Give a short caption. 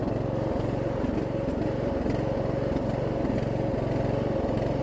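Craftsman LT1000 riding mower's engine running steadily under way.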